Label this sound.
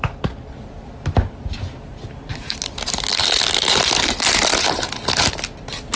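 card pack wrapper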